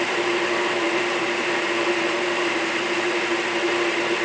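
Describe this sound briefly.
1949 GE RA-949 portable dishwasher running: a steady motor hum over a constant whoosh, unchanging throughout.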